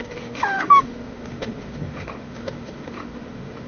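Paper banknotes being handled and set down on a desk, with faint rustles and light taps. Just before a second in, a brief high-pitched animal-like call drops in pitch.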